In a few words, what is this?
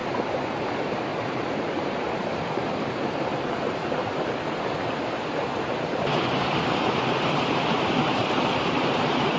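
stream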